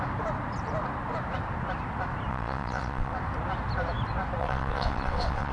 Pikes Peak Greenway Trail, Colorado Springs, CO, USA - GeeseMemorialValleyPark27April2018
A flock of geese honking and fighting on a pond